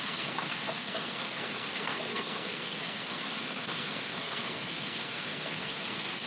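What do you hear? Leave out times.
Heavy rain falling steadily through a thunderstorm, with rolls of thunder rumbling under it.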